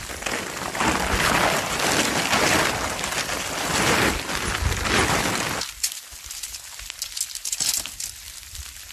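Tent fabric rustling and flapping as it is unfolded and shaken out. About five and a half seconds in it drops suddenly to a quieter hiss with a few sharp clicks as tent pole sections are fitted together.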